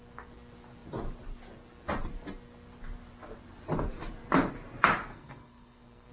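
A handful of irregular knocks and thuds, the loudest two about four and a half seconds in, over a faint steady hum.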